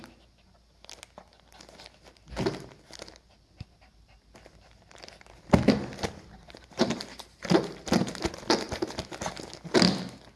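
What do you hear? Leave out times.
Squeezable fart toy pressed by hand over and over, giving short fart noises.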